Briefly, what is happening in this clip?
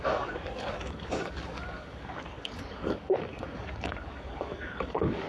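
Close-up eating sounds: a full mouthful of egg noodles being chewed, with sips and swallows of water from a steel tumbler and scattered wet clicks.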